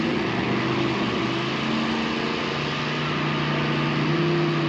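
Modified pulling tractor's engine running steadily at the start line, a continuous drone whose pitch steps up slightly about two and a half seconds in, over a dense hiss.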